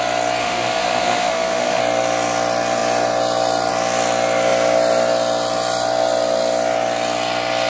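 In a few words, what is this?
leaf blower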